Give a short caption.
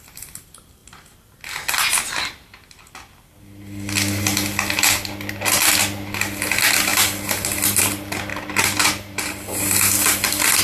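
Fingertips picking and peeling the plastic adhesive film off an iron-on transfer on a cotton T-shirt: irregular small clicks, scratches and crinkles.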